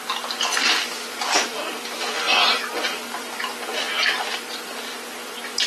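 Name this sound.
chewing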